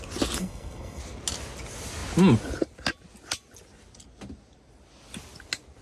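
A spoon clicking and tapping against a pot while eating, a few sharp light clicks spread out. There is an appreciative hummed "mmm" about two and a half seconds in, and a faint steady hiss that stops just after it.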